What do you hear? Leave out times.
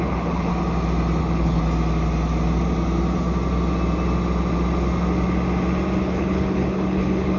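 Diesel engine of a wheeled knuckleboom log loader running steadily as it handles logs.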